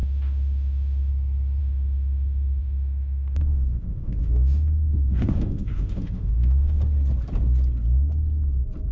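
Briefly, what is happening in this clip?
Strong wind buffeting the microphone as a steady low rumble.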